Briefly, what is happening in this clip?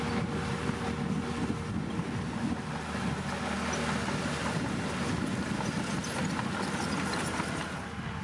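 Caterpillar bulldozer's diesel engine running steadily at working revs, an even, continuous hum.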